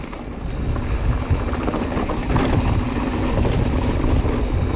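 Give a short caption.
Wind buffeting the microphone while a mountain bike rides fast down a dirt trail, its tyres rumbling over the ground in a steady, loud rush.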